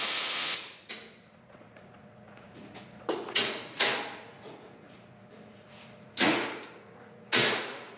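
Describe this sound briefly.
MIG welder tack-welding a patch into a Farmall M's grille: a short crackling burst.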